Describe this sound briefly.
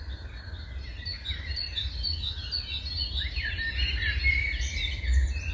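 Many small birds chirping and singing at once in an early-morning dawn chorus, with short overlapping calls throughout.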